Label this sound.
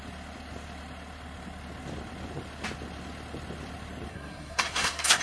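skid-steer loader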